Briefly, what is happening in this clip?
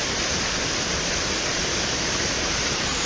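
Water rushing steadily out of a dam's outflow, an even, unbroken rush of flowing current.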